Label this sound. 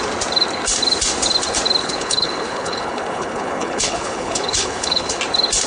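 footsteps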